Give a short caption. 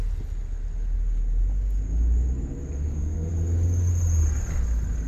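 Car driving, heard from inside the cabin: a steady low rumble of engine and tyres, with a few brief knocks.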